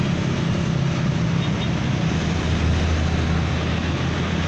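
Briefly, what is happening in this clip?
Busy street traffic, mostly motorbikes with some cars, their engines running as they pass.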